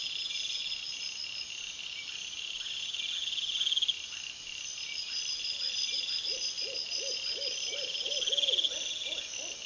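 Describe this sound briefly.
Night chorus of crickets.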